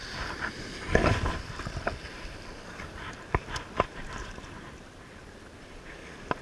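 Small surf waves washing up on a sand beach, with a louder surge of water about half a second in, and a few sharp clicks scattered through.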